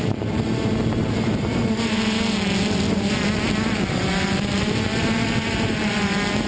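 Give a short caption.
DJI Phantom 2 Vision quadcopter's motors and propellers buzzing in flight, heard from close on the airframe, with a rush of air.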